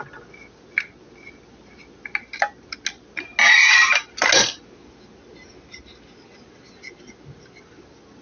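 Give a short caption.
Small plastic clicks, ticks and rattles as a screwdriver works at a Tomy Fearless Freddie toy engine and its plastic body is taken off the chassis.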